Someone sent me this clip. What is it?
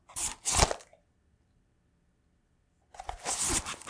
Taurus G2c Uncut Foley
Full uncut foley of my 9mm Taurus G2c. Multi-Purpose. Recorded indoors using a Blue-Yeti microphone. Cleaned in Audacity.
holster, 9mm, zip, reload, weapon, game, military, gun, pick-up, unzip, Taurus, click, slide, velcro, glock, shooter, war, equipment, belt, handgun, fabric, inspect, backpack, foley, inventory, pistol, police, firearm